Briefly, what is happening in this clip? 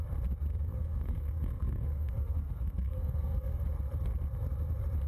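Wind buffeting the microphone of a handlebar-mounted camera on a road bicycle riding along asphalt, with road vibration: a loud, steady low rumble.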